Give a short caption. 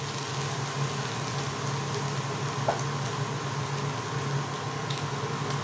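Diced ham, hot dog, carrot and mushrooms frying in sauce in a nonstick pan, with a steady sizzle. A few light clicks and scrapes come from the wooden spatula against the pan.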